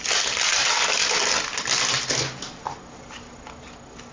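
Foil wrapper of a hockey card pack crinkling and tearing as the pack is ripped open, a run of crackles lasting about two and a half seconds.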